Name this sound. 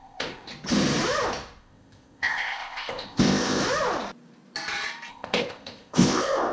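impact wrench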